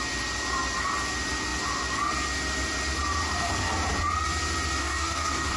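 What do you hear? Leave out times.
Okuma LB35 II CNC lathe running under power with a steady mechanical hum.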